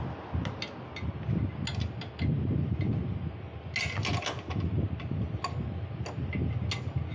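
Irregular metallic clicks and clinks of hand tools working on the car's front suspension, with a cluster of them about four seconds in, over a steady low rumble.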